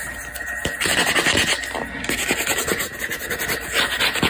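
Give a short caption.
A small blue eraser rubbed back and forth over a printed picture board: faint dry scratchy scrubbing, broken by occasional sharp little knocks as the board and eraser are moved.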